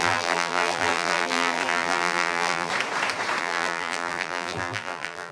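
Applause: many people clapping in a steady stream of claps that dies away near the end.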